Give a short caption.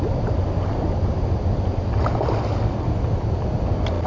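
A hooked salmon thrashing at the surface of the river.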